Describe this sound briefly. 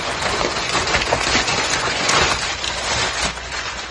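Tissue paper and crumpled kraft packing paper crinkling and rustling as it is pulled out of a cardboard box.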